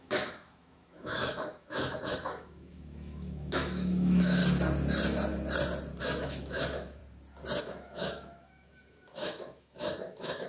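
Large fabric shears snipping through cloth in short runs of cuts, with fabric rubbing and rustling between them. A low rumble swells and fades through the middle.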